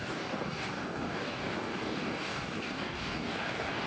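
Twin-engine wide-body cargo jet on its landing roll along a wet runway: a loud, steady rushing roar of the jet engines.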